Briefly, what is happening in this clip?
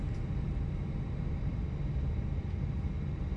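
Steady cabin rumble inside an Airbus A320-family airliner on the ground before takeoff.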